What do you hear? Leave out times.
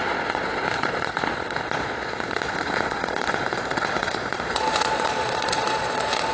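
Gas-shielded (dual shield) flux-core arc welding on a vertical test plate.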